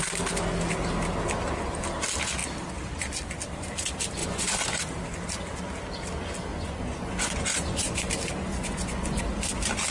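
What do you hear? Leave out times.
Prairie dogs gnawing puffed rice cakes: irregular crisp crunches and snaps, sometimes several in quick succession, over a faint steady low hum.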